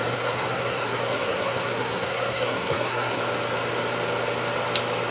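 A steady mechanical hum, holding several fixed tones, with a single sharp click near the end.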